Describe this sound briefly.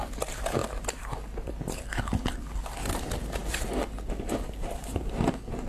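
Close-miked crunching and squeaking of frozen shaved ice chunks being bitten and chewed, a dense run of sharp crackles.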